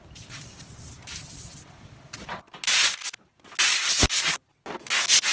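Abrasive scrub pad rubbing a rifle barrel wet with degreaser to prep its surface. Soft rasping strokes at first, then from about halfway through three louder hissing strokes with short pauses between them.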